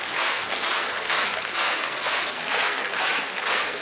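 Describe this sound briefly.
Large theatre audience applauding after a comedy routine.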